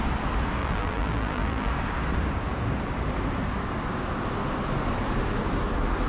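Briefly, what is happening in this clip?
Street ambience of road traffic: a steady wash of passing cars.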